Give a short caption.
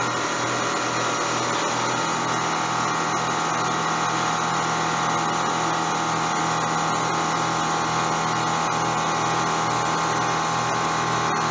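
CNC mill's spindle and end mill facing a hardened-grade 52100 tool-steel die blank, a steady high whine with a pulsing low hum, over the hiss of an air blast clearing chips.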